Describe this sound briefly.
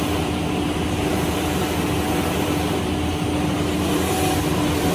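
Holztek PRO-R1V9F CNC router's spindle running under load as its bit engraves lettering into a white-faced board. It makes a steady hum over the continuous hiss of cutting.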